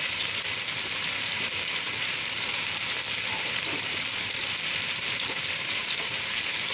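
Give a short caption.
Beef short ribs searing in hot fat in a cast-iron Dutch oven: a steady sizzle with many small crackling pops.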